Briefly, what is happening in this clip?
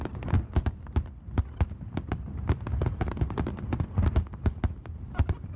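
Fireworks display at full intensity.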